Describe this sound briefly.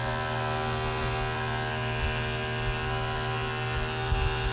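HOLDOG cordless electric pet clipper running steadily with an even motor hum while trimming the fur on a corgi puppy's paw.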